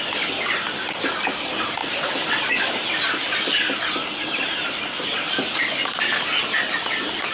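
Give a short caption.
Many chickens clucking and chattering continuously.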